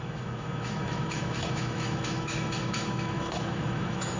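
Kitchen knife slicing thick zucchini sticks and knocking on the cutting board: a few separate knocks, the loudest near the end, over a steady low hum.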